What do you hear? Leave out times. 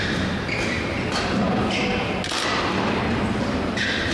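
Badminton rally.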